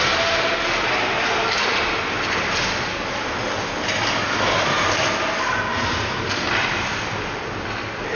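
Youth ice hockey play around the goal: a steady rushing hiss of skates on the ice, with several sharp clacks and scrapes of sticks, puck and skates as players crowd the crease about halfway through.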